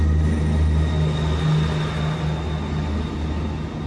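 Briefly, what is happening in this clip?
Passenger multiple-unit trains at a station platform. First a train rumbles along the platform.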